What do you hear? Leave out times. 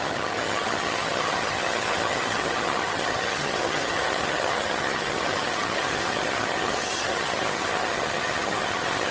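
Double-stack intermodal freight train's cars rolling past at steady speed: a continuous rush of steel wheels on rail with a steady high whine over it.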